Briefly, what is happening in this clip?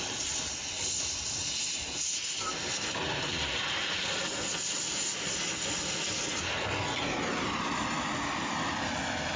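Gas welding torch flame hissing steadily while welding steel.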